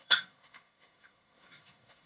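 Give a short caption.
A metal spoon and chopsticks clinking and scraping against a bowl while eating.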